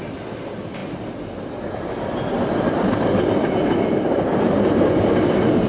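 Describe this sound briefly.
Susquehanna 142, a 2-8-2 steam locomotive, working a passenger train with a steady running rumble.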